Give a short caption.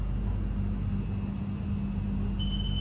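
Inside a Palembang LRT electric train car: the carriage's steady running hum and rumble.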